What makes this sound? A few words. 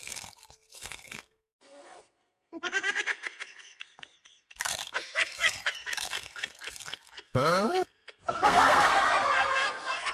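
chewing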